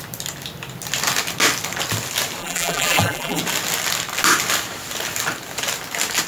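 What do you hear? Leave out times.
Clear plastic food tray crackling and clicking as its thin lid is fingered and pried open.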